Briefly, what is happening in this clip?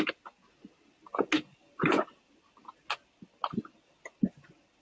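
Computer keyboard keystrokes and mouse clicks: short, irregularly spaced clicks, some in quick pairs.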